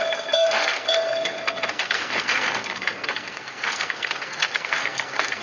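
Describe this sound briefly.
Stiga table hockey game in play: a busy clatter of clicks and knocks from the players' rods being pushed and spun and the puck striking the plastic figures and boards.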